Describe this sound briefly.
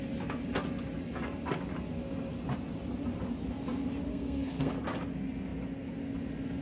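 Diesel engine of an excavator running steadily under load as its bucket pushes earth and rocks.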